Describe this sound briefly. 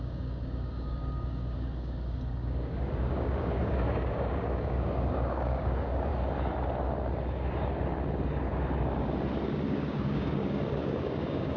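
A CH-149 Cormorant helicopter's rotors and three turboshaft engines running as it hovers and sets down.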